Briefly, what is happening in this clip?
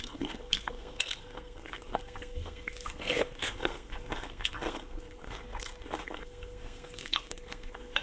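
Close-miked eating: crunching, biting and chewing on marinated shrimp, with crackling as the shells are peeled by hand, over a faint steady hum.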